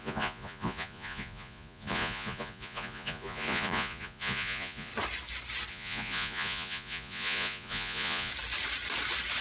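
Gift wrap and tissue paper rustling, crinkling and tearing as presents are unwrapped, with a few sharper rips standing out.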